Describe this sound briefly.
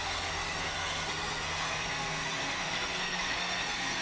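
Large sawmill band saw running steadily as it cuts a big red meranti log lengthwise into a slab.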